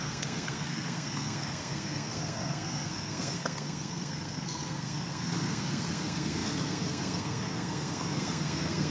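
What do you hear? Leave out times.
Outdoor forest ambience: a steady low rumble under an even, high insect drone.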